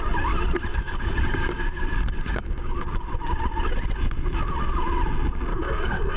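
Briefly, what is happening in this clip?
Traxxas E-Revo RC truck's electric motor and drivetrain whining with a rough rattle from the chassis and tyres, heard from a camera mounted on the truck.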